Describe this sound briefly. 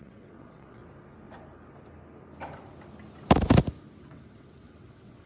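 Sharp metallic clanks of a long socket wrench and extension working the bolts off a motorcycle engine's stator cover.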